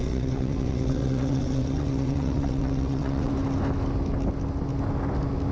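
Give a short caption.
Motorcycle engine running at steady road speed under heavy wind noise on the camera microphone.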